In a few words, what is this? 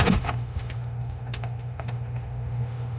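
power driver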